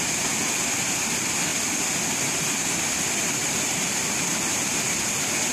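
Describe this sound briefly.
Small waterfall pouring over rocks into a churning plunge pool: a steady, even rush of falling water with a bright hiss.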